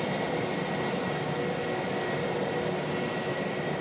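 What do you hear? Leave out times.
Airbus A320's twin IAE V2500 turbofan engines running at taxi power as the airliner rolls past.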